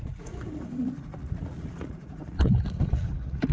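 Two sharp knocks about a second apart over a low rumble, with a short low falling hum about half a second in.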